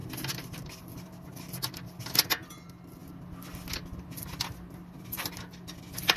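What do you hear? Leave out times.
Irregular light clicks, taps and rattles as a truck's accelerator cable and its metal retaining clips are handled and worked loose from the chassis brackets.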